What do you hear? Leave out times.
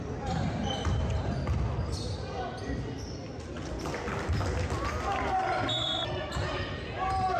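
A basketball bouncing on a hardwood gym floor during live play, mixed with shouting voices that echo in the large gym.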